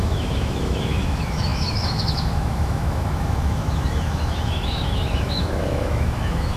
Washington Park, South Doctor Martin Luther King Junior Drive, Chicago, IL, USA - Summer Walk 4
Recorded with Zoom H2. An Interactive walk through Washington Pk.
Illinois, United States of America